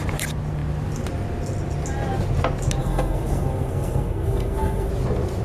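Steady low room hum with faint background voices and a few light clicks and taps.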